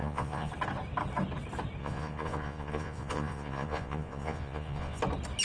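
Hand screwdriver tightening a bracket screw: small irregular clicks and creaks of the tool and screw, with a few sharper clicks about five seconds in.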